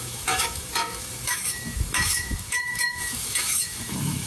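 Two metal griddle spatulas scraping and clacking on the steel cooktop of a Blackstone flat top griddle, about ten strokes, a few ringing briefly, over a steady sizzle of corn and pork chops frying.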